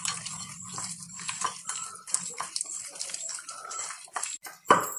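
A hand squishing and rubbing raw prawns in a wet spice marinade in a bowl: irregular soft squelches and clicks. A louder knock comes about four and a half seconds in.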